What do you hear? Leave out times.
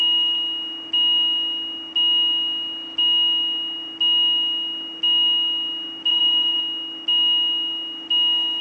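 Philips IntelliVue patient monitor sounding its asystole alarm.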